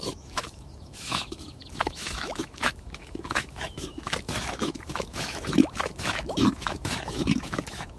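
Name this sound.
boots in mud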